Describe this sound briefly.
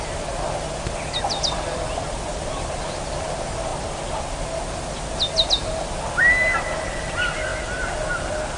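Wild birds calling over a steady outdoor hiss.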